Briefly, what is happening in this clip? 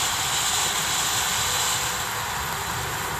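Ground fountain firework spraying sparks with a steady hiss.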